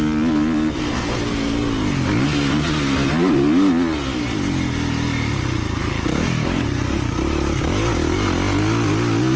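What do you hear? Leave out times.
Two-stroke motocross bike engine heard from a helmet-mounted camera, revving hard and falling back again and again as the rider works the throttle and shifts around the track, with short drops in level where the throttle is chopped.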